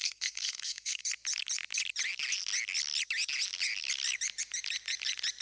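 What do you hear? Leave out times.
Swiftlet lure call: a recording of swiftlets twittering in dense, rapid, high chirps with hardly a break. It is the 'suara panggil' (calling sound) played in a swiftlet house to draw the birds in to roost and nest.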